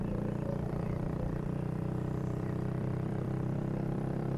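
Vespa scooter engine running steadily while riding along, a steady low drone with no change in revs.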